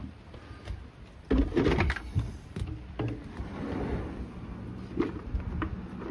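A sliding glass patio door being opened and stepped through, with knocks and rattles of its frame and footsteps on wood. The loudest knock comes about one and a half seconds in, with smaller ones after.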